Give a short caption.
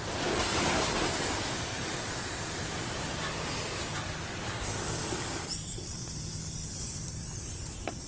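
Garden hose spray nozzle hissing as a jet of water rinses hull cleaner off a boat's hull. The hiss rises and falls in surges as the spray moves.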